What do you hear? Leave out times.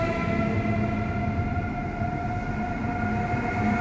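Deutsche Bahn ICE high-speed electric train's traction motors whining, several tones climbing slowly in pitch as the train gathers speed.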